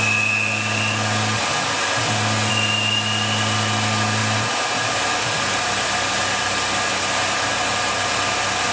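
Tormach RapidTurn CNC lathe running under its program, the spindle spinning the stock while the tool turns a taper on the outside of the part. It makes a steady whirring hiss with two faint thin whistles early on, and a low hum that stops about halfway through.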